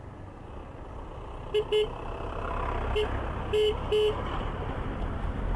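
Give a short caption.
Scooter riding over a rough road.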